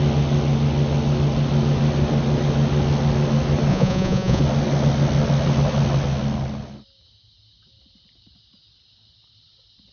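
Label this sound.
airboat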